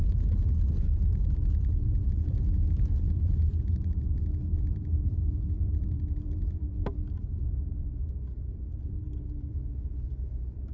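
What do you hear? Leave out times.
Engine and road noise of a moving car heard from inside the cabin.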